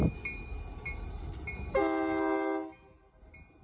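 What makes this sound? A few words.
locomotive horn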